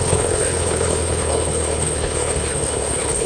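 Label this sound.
siren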